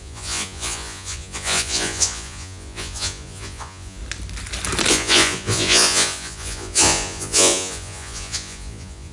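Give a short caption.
Thick slime mixed with glitter and star sequins being kneaded, folded and pressed by hand on a wooden table, giving sticky crackles and wet pops.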